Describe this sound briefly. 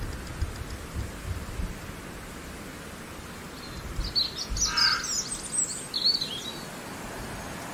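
Small birds chirping and twittering here and there over a steady forest background hiss.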